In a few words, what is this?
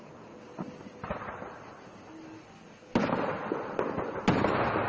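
fireworks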